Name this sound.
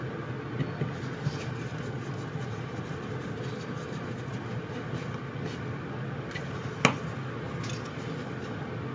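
hand tools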